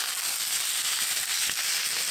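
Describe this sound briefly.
Meat frying in a hot oiled pan over a campfire.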